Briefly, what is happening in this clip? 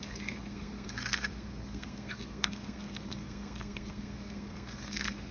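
A cat biting and chewing sweet corn kernels off the cob.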